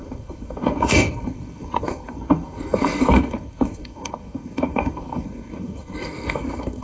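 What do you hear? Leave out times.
Scattered clicks, knocks and rustles of hands handling things in a small room.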